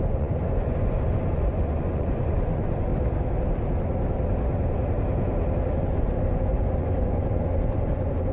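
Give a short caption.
A pickup truck's engine working hard as it tows a loaded gooseneck trailer up a grade, with tyre and gravel road noise.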